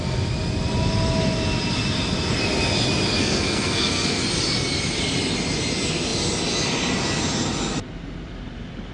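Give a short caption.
Twin-engine jet's turbofan engines running, a steady rush with high whining tones that slowly glide up and down in pitch.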